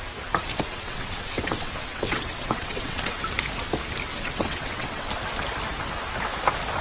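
Steady heavy rain, with many separate drops ticking and splashing on nearby surfaces.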